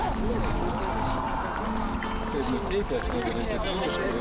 Šiaulių rajonas, Lithuania - hill of crosses-Šiauliai
hill of crosses-Šiauliai
7 August